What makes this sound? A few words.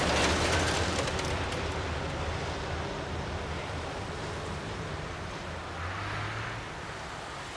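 vehicle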